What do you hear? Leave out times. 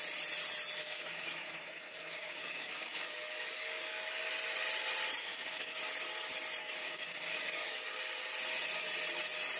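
Angle grinder running continuously and grinding a metal machete blade.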